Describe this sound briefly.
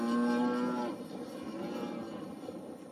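Radio-controlled Goldwing SLICK 540's 30cc two-stroke engine and propeller running in flight.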